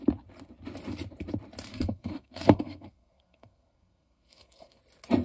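Sticky borax slime being scraped from a plastic bowl and pulled and squeezed by hand: a run of small wet crackles and clicks for about three seconds, a short pause, then one louder sticky crackle near the end.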